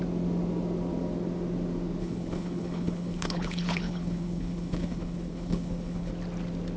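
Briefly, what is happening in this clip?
A motorboat engine hums steadily.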